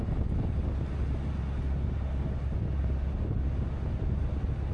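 Bus engine and road noise heard from inside the cabin: a steady low drone with a rushing hiss as the bus climbs a steep mountain road.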